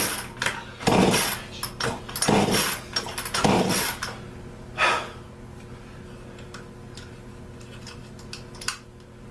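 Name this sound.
chainsaw starter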